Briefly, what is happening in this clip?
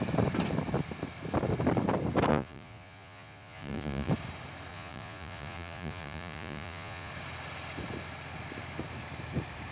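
An engine running steadily, powering machinery.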